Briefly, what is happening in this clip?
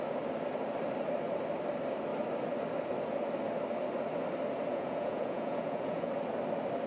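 Steady jet engine and airflow noise heard inside the cockpit of an F-16 fighter jet in flight, an even rushing hum that holds the same level throughout.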